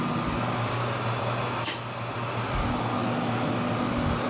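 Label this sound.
ceiling fan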